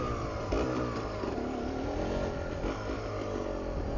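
Motorcycle engine running under way as the bike pulls across a junction, its note wavering up and down with the throttle.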